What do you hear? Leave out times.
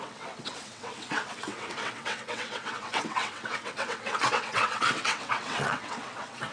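Two dogs play-wrestling on a carpet, panting hard, with a few louder short sounds as they mouth and tussle.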